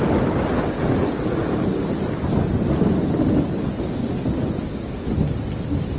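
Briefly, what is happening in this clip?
Rainstorm noise.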